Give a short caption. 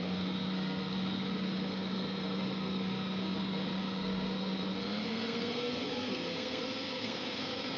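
Electric mixer on a stand beating batter in a bowl, its motor whining steadily.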